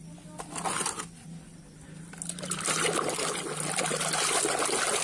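Muddy water sloshing and splashing in a basin as a toy car is scrubbed and rinsed by hand, a few brief splashes at first, then busy continuous splashing from about two seconds in.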